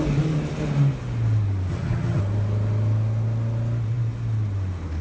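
Turbocharged Honda D16Y7 single-cam four-cylinder engine heard from inside the car's cabin on a test pull: the revs climb, drop about a second in, hold steady, then fall off near the end. On this pull the boost stops at only about 2 psi, with the Mac valve boost solenoid at a low duty cycle.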